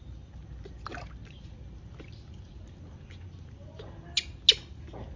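Small splashes and drips of water as a newborn baby monkey is washed by hand over a plastic basin, with two sharp clicks close together near the end.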